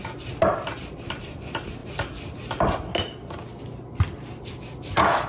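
Wooden rolling pin flattening slices of white bread on a granite countertop: a few separate sharp knocks of wood on stone, the loudest about five seconds in.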